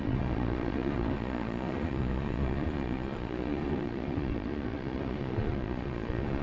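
Running noise of an express passenger train pulling out of a station, heard at an open coach door: a steady, loud rumble of wheels on the rails.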